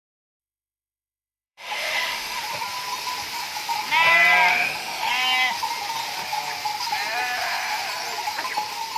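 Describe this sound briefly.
A flock of sheep bleating, with several overlapping calls that come again and again over a steady outdoor background.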